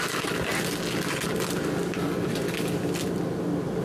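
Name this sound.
plastic wrapper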